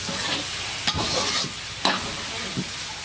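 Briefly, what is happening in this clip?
Duck pieces frying and sizzling in oil in a metal wok while a flat metal spatula stirs them, scraping and knocking against the pan many times.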